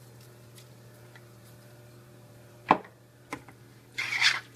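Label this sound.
food mixing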